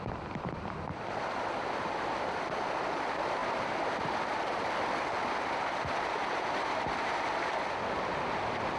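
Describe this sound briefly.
Fast-flowing floodwater rushing: a steady, even rushing noise.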